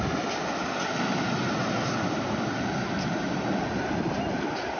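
Wind buffeting the microphone, mixed with the steady wash of surf breaking on the beach.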